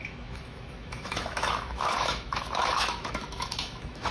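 Small plastic toy kitchen pieces clattering and knocking together as they are handled, in quick irregular clicks and taps starting about a second in.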